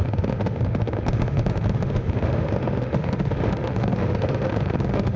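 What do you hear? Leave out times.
Fireworks display: a dense, continuous barrage of aerial shells bursting and crackling, running together into a steady loud rumble.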